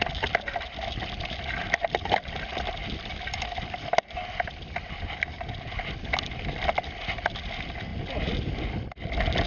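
Mountain bike riding over a muddy, leaf-strewn dirt track: knobby tyre noise on mud and leaves, with frequent clicks and knocks as the bike and its camera mount rattle over bumps. Wind rumble on the microphone grows stronger for the last second or so.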